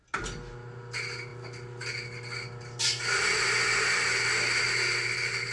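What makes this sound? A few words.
coffee grinder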